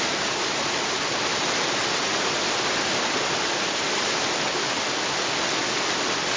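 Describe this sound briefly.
Small mountain creek cascading over boulders: a steady, even rush of white water, brighter and hissier than it is deep.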